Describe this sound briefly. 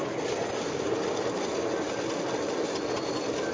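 Scratch-built live-steam model of a Stirling single locomotive running, heard from the footplate.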